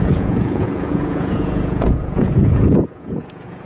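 Handling noise from a handheld camera being moved: rustling and rumble, with a sharp click about two seconds in and a few knocks after it. The sound drops off suddenly about three seconds in.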